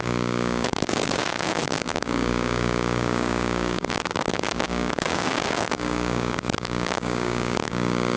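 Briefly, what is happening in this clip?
Audio of an FPV drone's analog video feed: a steady, unchanging electrical buzz with repeated bursts of hissing static where the radio signal breaks up.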